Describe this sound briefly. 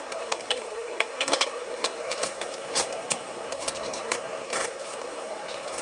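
WAGO push-in connector joining copper to aluminium wire under a high test current, over a steady electrical hum.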